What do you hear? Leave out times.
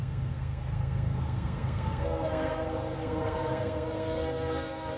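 Diesel freight locomotive approaching with a low rumble that grows louder.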